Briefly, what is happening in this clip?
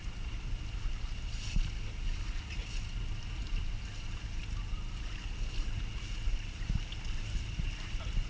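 Small fishing boat's engine idling with a low rumble and a faint steady high whine. Occasional light knocks come as the net is hauled aboard by hand.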